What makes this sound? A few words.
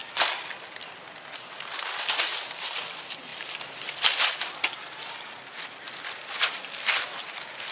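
dry leaves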